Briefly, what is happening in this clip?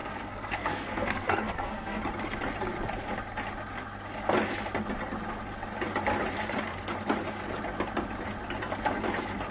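Ice being ground in an ice-grinding machine: a continuous dense rattle of many fast strokes over a steady low hum.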